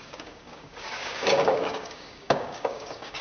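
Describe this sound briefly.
Rubbing and rustling as a transmission pan gasket is handled and laid against the steel pan on a cardboard-covered bench.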